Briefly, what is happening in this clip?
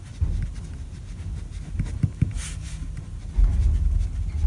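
Pen writing on paper: a run of short, irregular strokes with soft low rubbing as the hand moves across the sheet.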